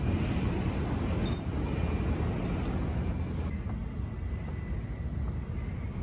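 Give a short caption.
Shinkansen bullet train running at speed, heard from inside the passenger cabin.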